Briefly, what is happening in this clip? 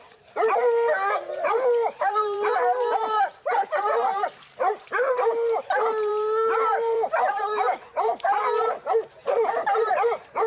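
A pack of hound puppies baying a small boar hog: overlapping long, drawn-out bawls and shorter barks, repeating almost without pause, the sound of dogs holding a hog at bay.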